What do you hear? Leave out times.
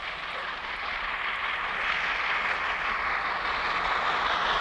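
141 R Mikado steam locomotive hauling a passenger train past.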